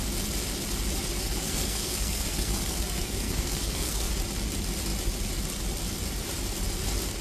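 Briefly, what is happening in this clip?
Steady road and engine rumble inside a moving car's cabin, with heavy rain beating on the windshield and roof during a downpour.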